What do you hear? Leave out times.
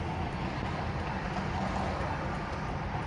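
Steady low rumble of car and traffic noise heard from inside a car's cabin.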